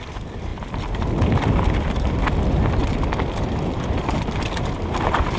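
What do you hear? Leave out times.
Enduro mountain bike descending a dirt and loose-gravel trail: tyres crunching over stones, the bike rattling with scattered sharp knocks over bumps, and wind rumbling on the helmet-mounted microphone.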